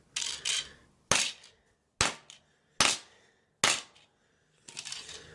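Small claw hammer striking a DVD disc lying on concrete: four sharp cracks a little under a second apart, with lighter clattering knocks before and after them.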